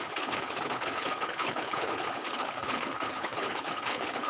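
A steady, dense rattling noise with a faint high whine running through it.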